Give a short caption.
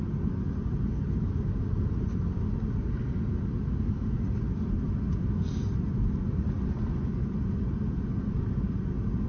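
Steady low rumble of engine and airflow noise heard inside the cabin of an Airbus A350-941.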